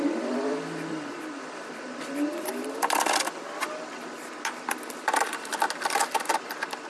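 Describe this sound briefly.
Metal clicks and clatter of toggle clamps being set on a perforated steel workbench.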